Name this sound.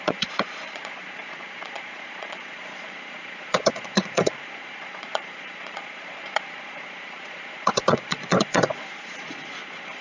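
computer keyboard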